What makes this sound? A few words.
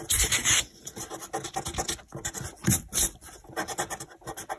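eraser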